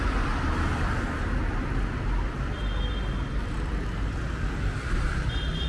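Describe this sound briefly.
Busy street traffic: a steady low engine rumble.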